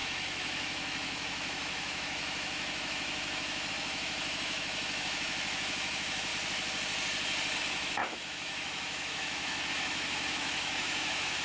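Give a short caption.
Band sawmill running steadily, its blade cutting through a mango-wood plank with an even, hiss-like noise.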